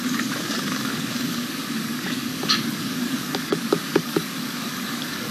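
Eurasian red squirrel (black form) cracking and chewing seeds: a quick run of about half a dozen sharp clicks a little past the middle, over a steady low background rumble.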